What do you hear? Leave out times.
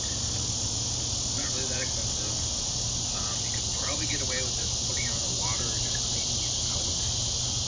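Steady, unbroken high-pitched chorus of crickets, with a low steady hum underneath.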